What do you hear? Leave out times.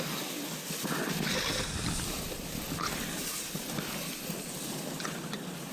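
Grass and brush rustling and crackling with scattered sharp snaps, as someone moves through the vegetation.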